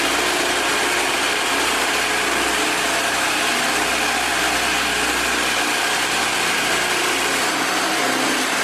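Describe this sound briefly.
Electric floor stripper running steadily, its blade cutting under and peeling up a PVC vinyl floor covering from the concrete: a continuous motor drone mixed with scraping.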